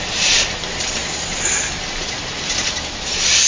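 Inside the cab of a Volvo 730 semi truck on the move: a low, steady engine and road rumble, with a brief faint hiss about half a second in and a louder hiss near the end.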